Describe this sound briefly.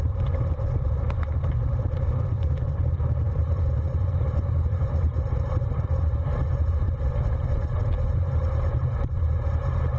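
Loud, steady wind rumble on a handlebar-mounted camera's microphone, mixed with tyre and road noise, as a road bike rides at speed.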